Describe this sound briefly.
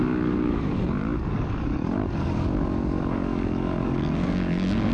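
Dirt bike engine revving up and down over and over, its pitch rising and falling with the throttle as it is ridden on a motocross track, heard from the bike itself.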